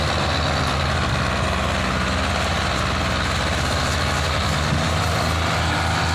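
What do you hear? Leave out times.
Belarus tractor diesel engines running hard under heavy load, a loud, steady drone, as the tractors strain to pull a heavily loaded trolley.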